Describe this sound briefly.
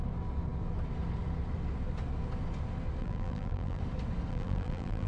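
MAN TGX 440 truck's straight-six diesel engine running under way, heard from inside the cab, with road and tyre noise.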